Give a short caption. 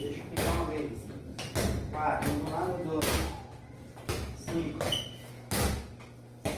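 A football being headed and struck back and forth.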